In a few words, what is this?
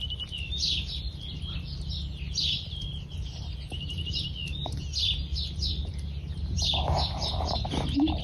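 bird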